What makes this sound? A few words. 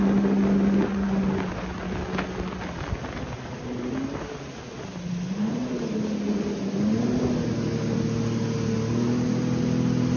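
jet ski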